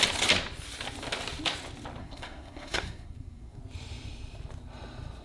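Rustling and handling of things in an opened box, loudest at first, with a few sharp clicks over the first three seconds, then quieter paper handling as a photograph is lifted out.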